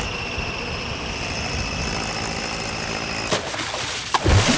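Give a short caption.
A vehicle engine running loudly.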